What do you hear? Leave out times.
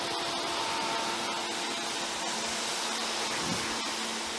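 Giraffe Tools 1600 PSI electric pressure washer running, its motor giving a steady hum under the hiss of the water jet as it rinses foam off a car's paint.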